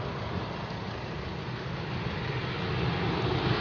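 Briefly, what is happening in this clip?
A Ryanair Boeing 737 on final approach.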